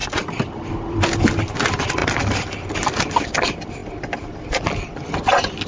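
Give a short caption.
Hand tools and a wooden round being handled on a tiled workbench: scattered clicks, knocks and clatter as things are picked up and set down, with quiet pauses between.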